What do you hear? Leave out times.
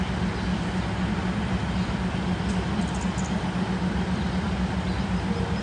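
Diesel locomotive of a stationary passenger train idling at the platform: a steady, even low rumble.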